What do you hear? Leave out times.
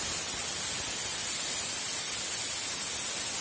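Plasma torch of a CNC plasma cutting table cutting steel sheet: a loud, steady, high-pitched hiss that never breaks.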